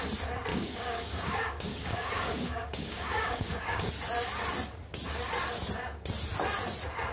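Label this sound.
spray gun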